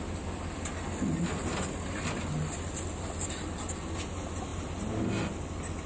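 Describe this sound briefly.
Crawler excavator's diesel engine running steadily as the machine is unloaded from a lowboy trailer.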